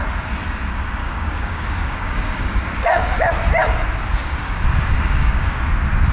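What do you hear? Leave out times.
Young border collie barking at sheep.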